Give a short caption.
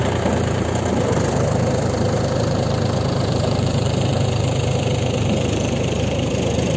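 Mahindra 275 DI tractor's three-cylinder diesel engine running steadily as the tractor works through a flooded paddy field on cage wheels.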